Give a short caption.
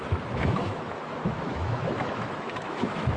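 Rushing river water splashing around a canoe's hull in a riffle, with irregular low thumps.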